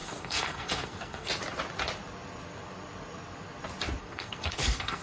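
Sheets of paper rustling and snapping as hand-held signs are picked up and turned: a scatter of short, crisp rustles, with the sharpest ones near the end.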